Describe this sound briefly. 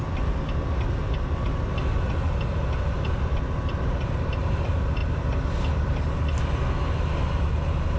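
A Volvo semi-truck cruising at highway speed, heard from inside the cab: a steady low rumble of engine and road noise with a faint steady whine above it.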